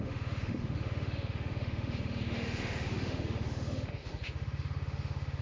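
A small engine running steadily with a fast, even putter, dipping briefly about three and a half seconds in.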